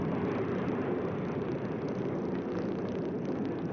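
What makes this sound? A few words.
steam train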